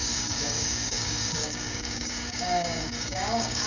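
Steady electrical hum and buzz from a homemade ZVS flyback high-voltage driver powering a glowing test-tube cathode ray tube, with a faint high whine over it.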